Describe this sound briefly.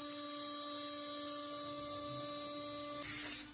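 CNC router spindle whining at full speed as its bit cuts walnut.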